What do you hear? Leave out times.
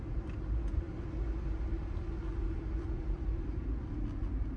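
Car driving along a road, heard from inside the cabin: a steady low rumble of tyres and engine, with a few faint clicks.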